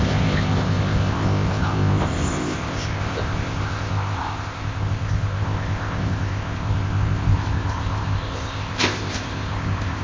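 City street traffic: vehicle engines running and passing, a steady low rumble, with one sharp knock about nine seconds in.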